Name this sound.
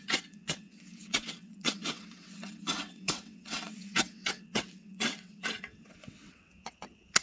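aluminium foil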